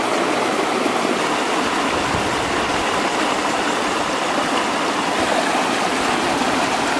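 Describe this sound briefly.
Shallow rocky stream flowing steadily, water rushing over stones in a small cascade.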